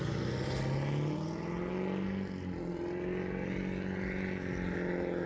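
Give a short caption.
Car engine accelerating away from a stop, its pitch rising.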